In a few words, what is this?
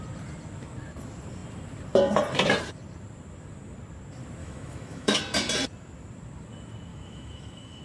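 pots and pans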